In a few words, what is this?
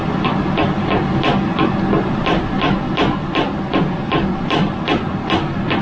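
screwdriver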